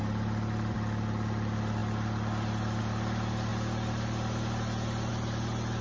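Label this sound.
sawmill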